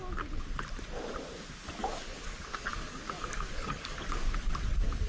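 Small splashes and drips of a paddle working the water beside a stand-up paddleboard, with water lapping at the board. A low wind rumble on the microphone swells about two-thirds of the way through.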